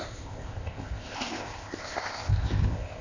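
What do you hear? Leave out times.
Small lake waves lapping and washing over a pebble shore.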